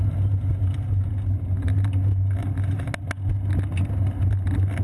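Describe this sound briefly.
Loud, steady low rumble of wind and road vibration picked up by a seat-post-mounted GoPro Hero 2 on a moving bicycle.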